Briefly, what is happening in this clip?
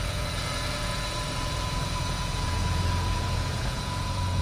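Adelaide Metro 3000-class diesel-electric railcar running as it pulls away along the track, a steady low engine drone that fades slightly as the train recedes.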